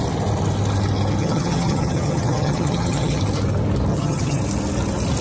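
Hisense 11 kg twin-tub washing machine's wash tub running: a steady low motor hum under the swish of foamy water churned by the pulsator.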